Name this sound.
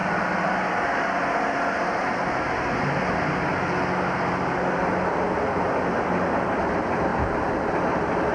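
diesel train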